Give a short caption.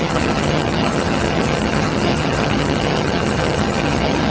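Loud, steady running noise of a tugboat's diesel engine room, a dense even drone with a faint steady hum under it. The live switchboard shows the generator sets are running.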